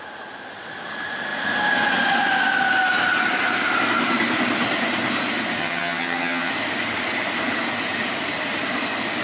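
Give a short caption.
Freight train of container and swap-body wagons passing, a steady rumble with wheels clattering over rail joints.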